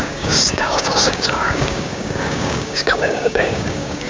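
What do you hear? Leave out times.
A man whispering in short, hushed phrases.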